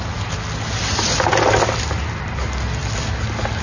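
Black woven landscape fabric rustling and scraping as it is hand-rolled onto a spool, over a steady low rumble.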